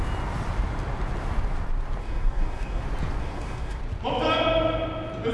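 Footsteps of a group of soldiers walking on a paved path, many small overlapping steps over an outdoor rumble. About four seconds in, a long held call from voices starts and carries on.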